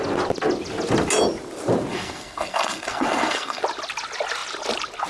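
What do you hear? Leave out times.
Water splashing and sloshing around a small boat being paddled.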